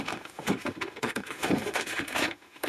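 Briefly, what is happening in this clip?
A sealed mini-helmet collectible box being unwrapped and opened by hand: irregular crackling of its wrapping and rustling and scraping of the cardboard.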